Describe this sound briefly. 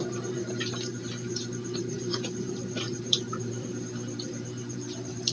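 Eating sounds of fried chicken being eaten by hand: scattered small wet mouth clicks and squishes.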